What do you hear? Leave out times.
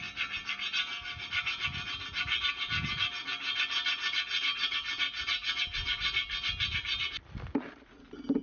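Metal scraping on the rim of a bare steel car wheel. It starts as a few irregular strokes.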